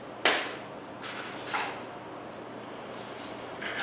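Steel washers and bolt hardware being handled on a steel flange fixture: a sharp metal clank about half a second in, then scraping and light clinks, some with a brief high ring.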